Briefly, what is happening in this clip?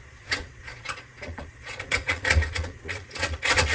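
Pull-chain switch on a fluorescent fixture clicking and rattling as it is worked.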